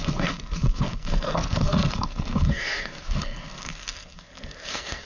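Irregular rustling, crinkling and crackling of a waterproof poncho being handled and shifted over dry oak leaves.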